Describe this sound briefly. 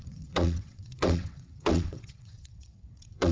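Hatchet chopping into a log that is hard as a rock.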